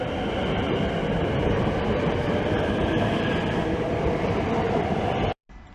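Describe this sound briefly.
NS Sprinter New Generation electric multiple unit pulling away, its traction motors whining steadily upward in pitch as it gathers speed.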